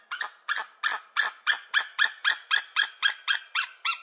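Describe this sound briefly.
White-tailed eagle calling.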